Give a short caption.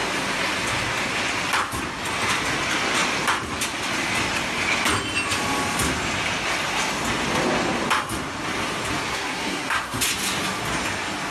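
Automatic angle-flange punching and cutting machine for ductwork working angle steel.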